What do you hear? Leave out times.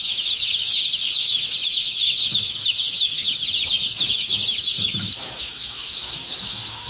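A crowd of newly hatched chicks peeping, with many high-pitched cheeps overlapping in a steady chorus.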